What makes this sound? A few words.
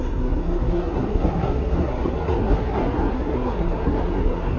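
subway train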